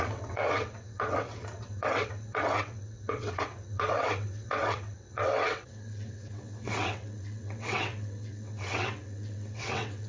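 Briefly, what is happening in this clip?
A knife slicing an aubergine on a wooden chopping board.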